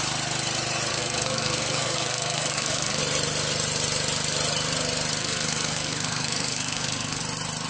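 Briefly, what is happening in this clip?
Small Honda petrol engine on a single-wheel power weeder running steadily while its tines churn through soil, easing slightly in loudness a couple of times.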